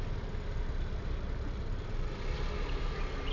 安朔門市, Senyong, Daren Township - outside the convenience store
Night outside the convenience store, Birds sound, Traffic sound
Taitung County, Taiwan, 28 March 2018, 07:39